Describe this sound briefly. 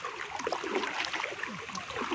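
Irregular sloshing, trickling and small splashes of muddy water, made up of many short uneven sounds with no steady rhythm.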